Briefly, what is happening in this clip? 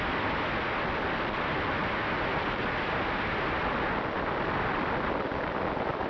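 Steady, loud rushing noise heard from a camera riding on an RC model Maule airplane in flight: propeller and airflow over the microphone, with a faint steady hum underneath.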